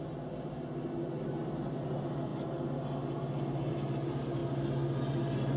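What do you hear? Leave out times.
Diesel locomotive engines of a passing freight train, a steady low drone that slowly grows louder as the train draws near.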